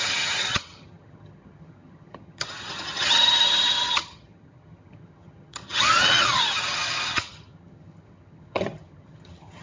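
Cordless drill with a counterbore bit boring counterbores into a wooden wall plate in three short runs. The motor whine rises in pitch as it spins up and falls away as the trigger is let go.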